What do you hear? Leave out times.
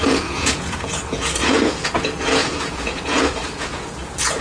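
Close-miked chewing of refrozen shaved ice: a run of sharp crunches as the ice is bitten and ground between the teeth.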